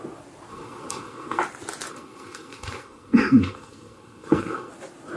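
Mostly quiet, with a few faint, scattered clicks and scuffs, and a short burst of a person's voice, such as a cough or grunt, about three and a half seconds in.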